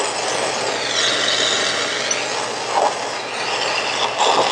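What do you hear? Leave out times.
Gas soldering torch flame hissing steadily while it heats a copper-to-brass sweat joint as solder is fed in.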